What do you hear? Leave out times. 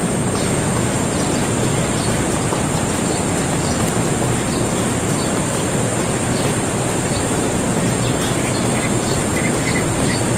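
Insects droning steadily at a high pitch over a low, even background hum, with a few faint taps now and then.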